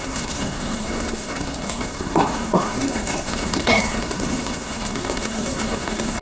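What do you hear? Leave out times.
Sauce simmering and sizzling faintly in an aluminium wok, with a spatula scraping and tapping against the pan now and then.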